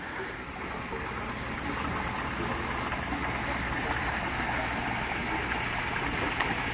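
Steady rushing, gushing water, holding even throughout without breaks.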